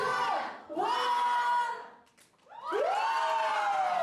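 Crowd cheering and shouting in loud surges, with long drawn-out yells. It drops away briefly a little past halfway, then swells up again, greeting the judges' verdict.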